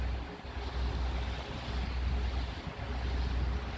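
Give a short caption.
Wind buffeting the microphone in repeated gusts aboard a ferry under way, over a steady rush of water and boat noise.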